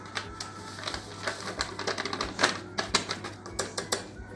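Paper sachet of powdered whipped-cream mix crinkling and being shaken and tapped as the powder is emptied into a glass bowl: a run of irregular light clicks.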